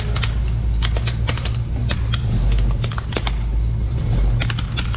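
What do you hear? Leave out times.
Truck engine running with a low, steady hum.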